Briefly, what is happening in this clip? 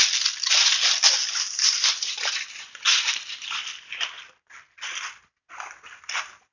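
Dry fallen leaves crunching and rustling underfoot in irregular bursts, as someone walks through a thick layer of them.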